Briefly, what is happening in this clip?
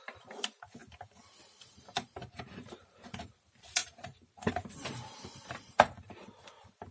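Irregular small clicks and knocks, with a few brief scrapes, as the metal belt tensioner plate and its spring are worked back into the plastic housing of a Skil 7600 belt sander by hand.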